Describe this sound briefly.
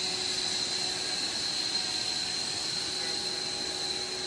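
Plastic chain-wrapping extrusion line running steadily: a continuous machine hum with a steady high whine over it.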